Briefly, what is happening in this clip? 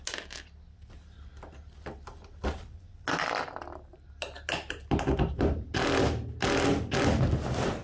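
Cordless driver working in short bursts to undo the bolts holding a metal tent-hinge bracket to the rotten board, with metallic clinks from the nuts and bolts.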